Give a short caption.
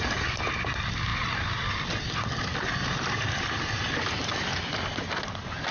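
Electric 1/10-scale RC crawler working over bare rock.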